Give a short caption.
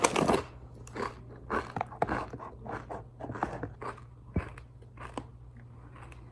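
Close-up crunching and chewing of crackers eaten with hummus, a series of short crisp crunches.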